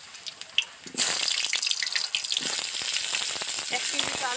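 Hot soybean oil sizzling in a metal karahi as cut potato chunks are dropped in to fry. The sizzle is faint at first and jumps loud about a second in as a batch of pieces lands, with light knocks of pieces hitting the pan.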